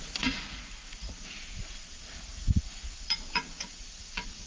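Metal clicks and clinks of valves and hand tools handled against a Cursor 13 diesel cylinder head: a sharp clink about half a second in, a dull knock near the middle, then a few lighter clicks.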